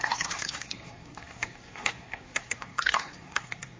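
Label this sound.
water splashing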